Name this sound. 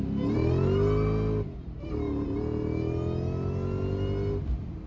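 car engine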